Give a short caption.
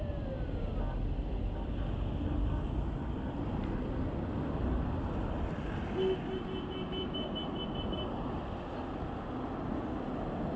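Road traffic heard from a moving bicycle.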